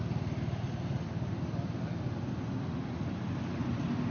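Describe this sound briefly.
Steady low rumble of distant road traffic, unchanging, with no distinct events standing out.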